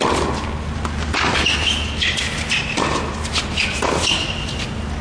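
Tennis rally: racket strikes on the ball about once a second, with short high squeaks of players' shoes on the hard court between shots.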